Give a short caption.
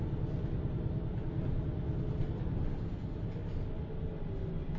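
MAN Lion's City NL323 city bus's six-cylinder diesel engine running while the bus drives, its pitch rising and falling several times as it pulls away and eases off. Occasional short clicks and rattles are heard over the drone.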